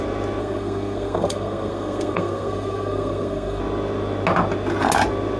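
Thread snips clicking as threads are trimmed off a freshly sewn lining hem: several short, sharp snips with fabric rustle, the loudest cluster near the end. Under it runs the steady hum of the industrial sewing machine's motor.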